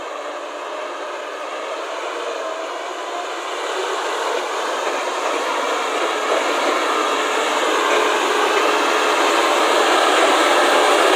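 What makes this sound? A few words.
truck engine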